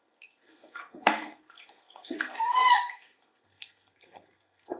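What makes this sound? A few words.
water splashing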